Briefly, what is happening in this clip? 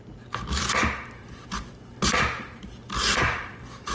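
Ceramic knife cutting through raw sweet potato and knocking onto a plastic cutting board.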